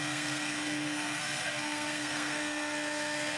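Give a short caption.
STM1325-3T three-spindle CNC wood router running and cutting a wooden board: a loud, steady machine whine over a rush of noise.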